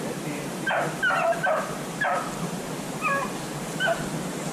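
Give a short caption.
Rabbit hounds barking on a rabbit's track.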